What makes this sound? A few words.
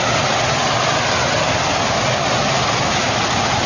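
rushing water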